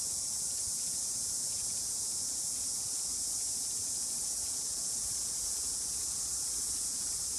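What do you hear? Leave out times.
Steady, high-pitched chorus of cicadas, unchanging throughout.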